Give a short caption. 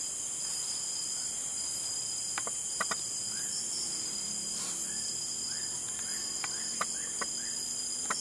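Crickets chirring in a steady night chorus at several high pitches, with a few faint clicks scattered through.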